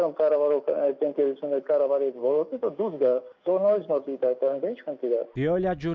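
Speech only: a man talking continuously over a telephone line, his voice thin and cut off in the highs. Near the end a clearer, full-range voice takes over.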